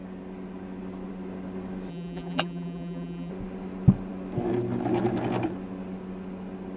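Old electric sewing machine humming steadily under a barely pressed foot pedal. There is a click about two seconds in and a sharp knock just before the middle, then a louder stretch of about a second as the machine runs and stitches faster.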